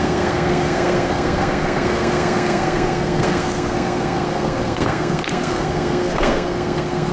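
A raw pork belly slab slapped down onto a plastic cutting board, then a few small knocks and another thud near the end as the butcher works the meat with a knife and gloved hands, over a steady machine hum.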